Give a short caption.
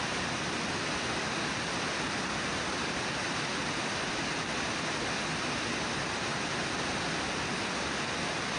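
Steady rush of river water pouring over a low waterfall.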